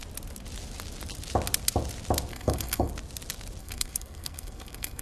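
Five quick, evenly spaced knocks on a door, over a faint crackle.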